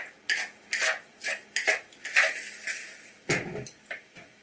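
A utensil scraping and stirring through a chopped mushroom filling in a mixing bowl, in quick rhythmic strokes about two to three a second. About three and a half seconds in there is one heavier knock, then a few fainter taps as the stirring slows.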